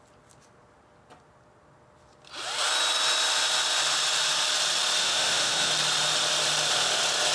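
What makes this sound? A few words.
drill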